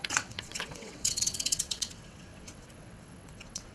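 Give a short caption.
Self-adhesive aluminium foil tape crinkling and crackling as it is handled and pressed around a wooden lure body.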